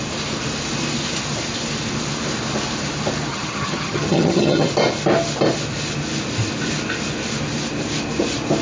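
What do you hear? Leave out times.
Garlic fried rice frying in a wok with a steady sizzling hiss.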